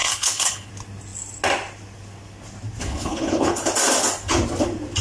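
Hand pepper mill being twisted, a quick run of grinding clicks that stops under a second in. Then comes a single knock, and a couple of seconds later a kitchen drawer is opened with cutlery clattering inside it.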